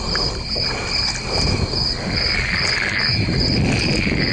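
Kayak paddling: water splashing and lapping against the hull as the paddle works, with an evenly pulsing high tone throughout.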